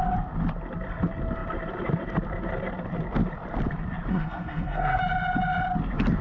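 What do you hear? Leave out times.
Mountain bike ridden over wet, muddy ground in wind and rain.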